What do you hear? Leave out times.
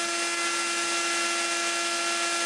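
Table-mounted router with a panel-raising bit, whining steadily at high speed.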